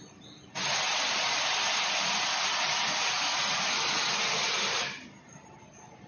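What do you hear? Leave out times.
Electric high-pressure hot water jet machine spraying through its lance, a loud steady hiss of the water jet with a faint hum beneath.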